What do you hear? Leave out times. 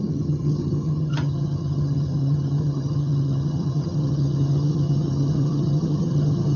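Gas burner of a home-made furnace running steadily at full heat while copper melts in the crucible.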